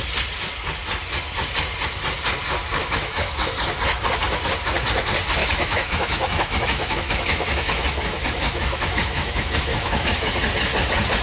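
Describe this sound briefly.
Two three-cylinder Bulleid light Pacific steam locomotives, Battle of Britain class 34070 Manston leading West Country class 21C127 Taw Valley, working a train past as a double header.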